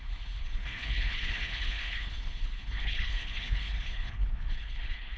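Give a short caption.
Wind buffeting the microphone of a helmet-mounted camera while snowboarding, a steady low rumble. A snowboard's hiss over snow comes and goes in stretches, with a few light clicks.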